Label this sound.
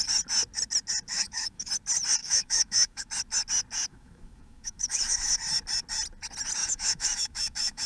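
bird chicks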